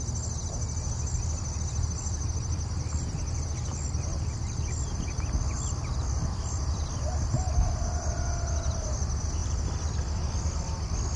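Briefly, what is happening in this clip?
Outdoor ambience of insects trilling steadily in a high, finely pulsing band, over a low rumble.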